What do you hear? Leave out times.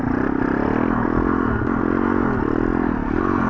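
MRF 140 RC pit bike's 140 cc single-cylinder four-stroke engine running under way, its note rising and dropping several times as the rider works the throttle.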